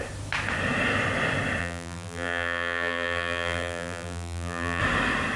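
A woman's Ujjayi breathing: three slow, audible breaths through a narrowed throat, each lasting one to two seconds, with short pauses between them. A small click sounds about half a second in.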